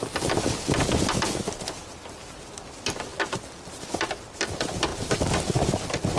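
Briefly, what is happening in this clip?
A red deer stag moving over the ground.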